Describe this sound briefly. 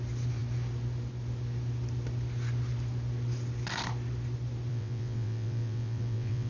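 Paper rubber band gun being handled, giving faint rustles and light clicks over a steady low hum.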